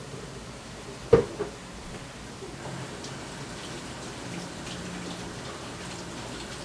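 A single knock about a second in, then a kitchen tap running water into the sink, starting about three seconds in and running on steadily.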